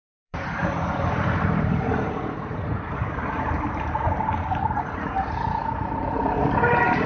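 Road traffic: vehicles passing on the street, a steady rumble of engines and tyres that grows a little louder near the end. It begins after a brief silence.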